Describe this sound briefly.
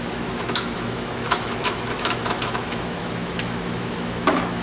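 Light metallic clicks and ticks as a nut driver works a steel nut off a threaded stud on a resistor tray.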